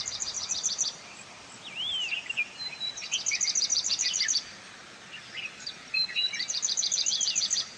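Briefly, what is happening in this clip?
Birdsong.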